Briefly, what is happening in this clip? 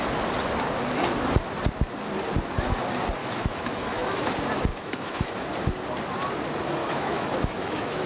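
Steady outdoor poolside ambience through a camcorder microphone.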